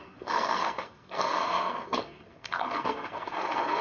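Slurping through straws from small Frooti mango-drink cartons: noisy sucking in three pulls with short breaks, the last one the longest.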